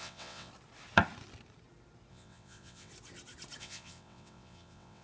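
Hands working Play-Doh with a plastic tool to make spaghetti strands: faint rubbing and scraping, with one sharp knock about a second in and a run of faint quick ticks about halfway through.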